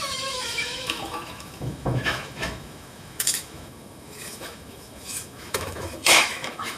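Mint lemonade poured from the blender jug into a glass for a second or two, followed by a few light knocks of kitchenware and one sharp, loud knock near the end.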